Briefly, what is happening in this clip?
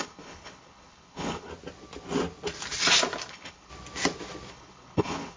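Metal-tipped stylus scoring lines into cardstock along a steel ruler.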